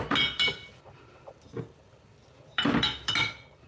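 Olive oil bottles clinking against one another as they are put away, in two short clusters of knocks with a brief ring: one just after the start and one about three seconds in.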